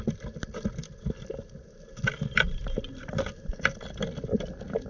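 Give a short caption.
Muffled underwater noise heard through an action-camera housing as a diver swims over a reef: low rumbling surges of water movement, with sharp clicks and knocks.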